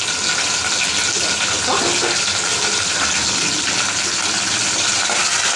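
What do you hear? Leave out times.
Curry leaves and whole spices (cinnamon, cloves, bay leaf) sizzling and crackling in hot oil in a steel pot, with a steady hiss and scattered pops.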